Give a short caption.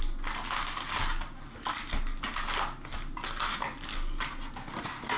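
Hockey card hobby box being torn open and its foil-wrapped packs handled, crinkling and rustling.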